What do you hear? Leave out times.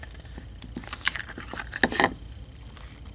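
Sticky green slime being kneaded and pulled by hand in a plastic tub, making a run of small wet crackles and clicks.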